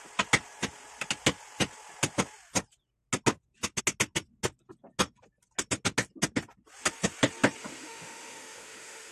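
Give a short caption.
Wood chisel being struck again and again to cut into a timber.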